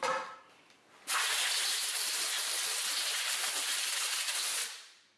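Compressed-air blow gun giving one steady hiss of about three and a half seconds that starts abruptly and tapers off, blowing mineral spirits off freshly cleaned hydraulic roller lifters.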